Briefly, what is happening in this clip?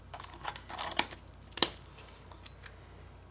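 Small clicks from handling a Canon EOS Ra mirrorless camera: a quick rattle of clicks.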